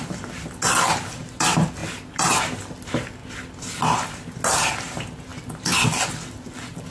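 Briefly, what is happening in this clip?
Metal spoon stirring chopped cherry tomatoes in a stainless steel bowl: irregular clinks and scrapes of metal on metal.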